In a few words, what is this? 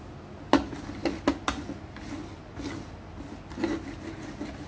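computer mouse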